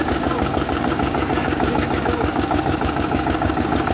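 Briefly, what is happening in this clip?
Eicher 222 ES single-cylinder, air-cooled 22 hp diesel engine running steadily, a fast, even beat of firing strokes with no misses.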